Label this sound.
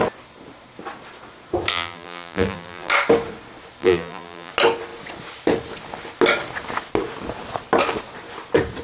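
scuffing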